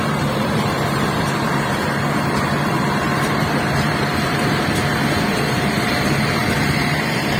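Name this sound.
diesel train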